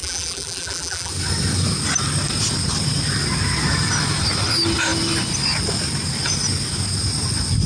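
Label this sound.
dog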